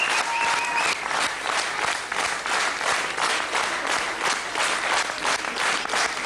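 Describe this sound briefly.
Audience applauding.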